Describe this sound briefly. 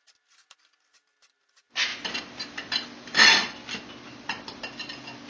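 Hacksaw cutting shallow grooves in a soft insulating firebrick: faint, light scratching strokes.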